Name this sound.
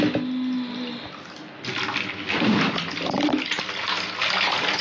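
water splashing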